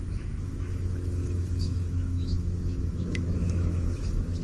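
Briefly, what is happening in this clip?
Steady low motor hum as the kayak is driven along, holding an even pitch.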